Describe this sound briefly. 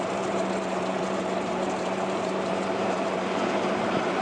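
Horizontal band saw cutting a clamped bundle of round metal bars: a steady mechanical drone with a constant low hum and a higher whine.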